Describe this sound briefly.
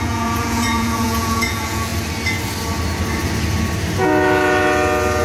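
CSX GE AC4400CW diesel locomotive sounding its air horn in long chords of several notes at once.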